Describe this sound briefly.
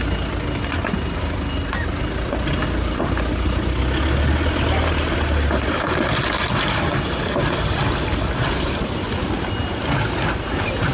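A vehicle engine running low and steady under scattered knocks and clicks.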